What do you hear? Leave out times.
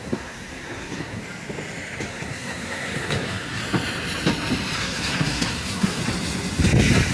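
GWR 14xx-class 0-4-2T steam tank engine 1450 arriving with one coach: steam hissing and wheels clicking on the rails, getting steadily louder as it comes close.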